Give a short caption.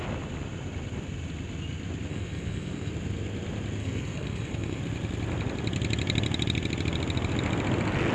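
Honda CB500 motorcycle engine running while riding.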